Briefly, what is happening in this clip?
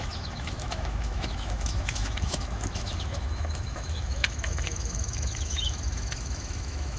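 A horse walking on a sand arena, its hoofbeats coming as soft, irregular thuds and clicks over a steady low rumble.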